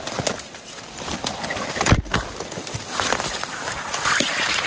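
Footsteps crunching through dry fallen leaves and brush, with branches and twigs brushing against clothing; a single sharp crack about two seconds in, such as a twig snapping underfoot.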